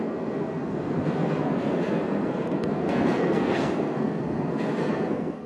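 A steady, loud rumbling, rushing noise with a few faint clicks, of the kind PANN files under train. About half a second before the end it cuts off and several steady held tones begin.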